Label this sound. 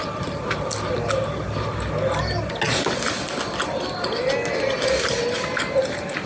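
ambience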